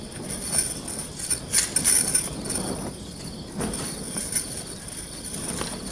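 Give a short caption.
Footsteps of several people walking on a stone floor: irregular knocks and scuffs.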